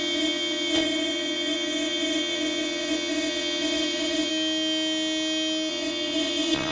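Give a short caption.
A fire engine's running machinery gives a loud, steady high whine with many overtones.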